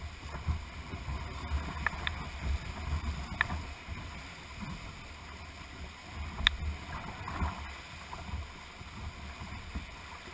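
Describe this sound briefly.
Rushing whitewater of a class II–III rapid heard from right beside a canoe's hull, with a heavy, uneven low rumble and a few sharp knocks scattered through it.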